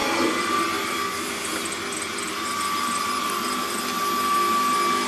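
Woxcker JL7 laser engraver's belt-drive stepper motors whining in short stepped tones as the laser head moves across the work area, over a steady high whine from the running machine.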